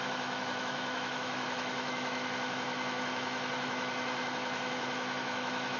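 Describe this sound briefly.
Idling vehicle engine: a steady drone of several held tones.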